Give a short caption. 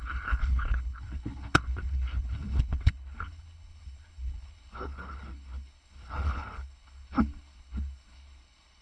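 Handling noise from a metal-framed rig, heard through a GoPro Hero3's waterproof housing.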